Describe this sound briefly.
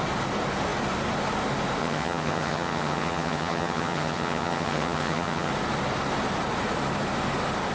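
Helicopter engine and rotor noise heard inside the cabin: a loud, steady drone with a low hum underneath.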